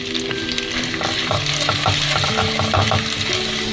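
Chopped onions frying with cumin seeds in butter and oil in a metal pan, sizzling steadily as a silicone spatula stirs them. The spatula knocks against the pan a few times, most sharply about three seconds in.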